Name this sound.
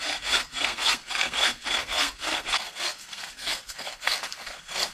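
hand saw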